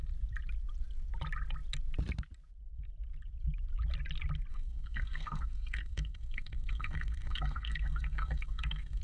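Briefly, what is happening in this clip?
Running water pouring and splashing over a steady low rumble.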